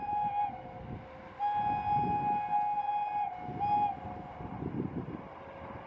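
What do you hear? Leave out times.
WAP-7 electric locomotive's air horn sounding several short blasts.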